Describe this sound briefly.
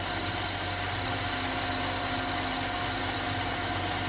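Sieg Super X3 mill-drill, CNC-converted and used as a lathe, running with its spindle at about 800 RPM as a lathe tool takes a light, slow-feed pass on a 6061 aluminum bar: a steady machine whine.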